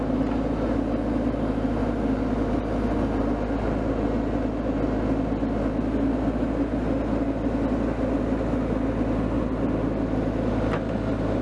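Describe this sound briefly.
Hydraulic excavator's diesel engine running steadily as the arm and bucket work a pile of dirt and snow.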